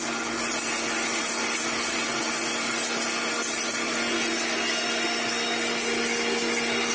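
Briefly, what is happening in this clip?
Electric mixer grinder with a steel jar running at speed, dry-grinding roasted coriander and spices into powder: a steady motor hum with a few held tones over a loud, even grinding noise.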